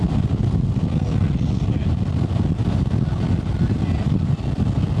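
Strong wind near a tornado buffeting the microphone: a loud, steady low rumble.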